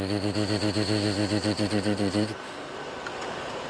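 A man imitating a diesel engine's sound with his voice: a low, steady droning hum with a slight regular wobble that lasts about two and a half seconds and then stops abruptly. Faint background noise follows.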